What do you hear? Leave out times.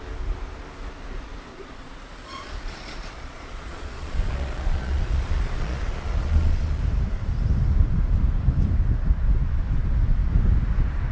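Wind buffeting an exposed handheld recorder's microphone.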